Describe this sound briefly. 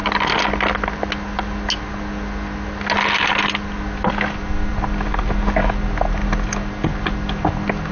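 Hands rummaging through packaging in a cardboard box.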